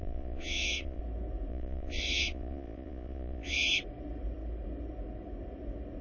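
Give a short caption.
Barn owl nestling giving its hissing, rasping begging call.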